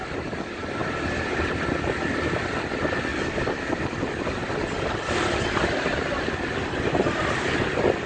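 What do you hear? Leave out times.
Small motor scooter engine running steadily as it rides down a street, heard from the pillion seat: a continuous drone mixed with road noise.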